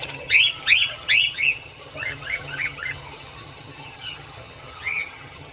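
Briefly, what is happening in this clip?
Cockatiels chirping.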